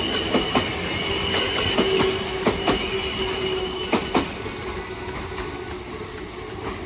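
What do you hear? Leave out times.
Kintetsu electric commuter train passing close on a tight curve. Its wheels squeal with a steady high-pitched tone, and sharp knocks come irregularly from the wheels crossing rail joints.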